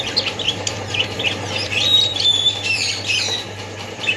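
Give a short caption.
A small flock of caged budgerigars chirping and chattering, with short squawks, many quick calls overlapping. A steady low hum runs beneath them for much of the time.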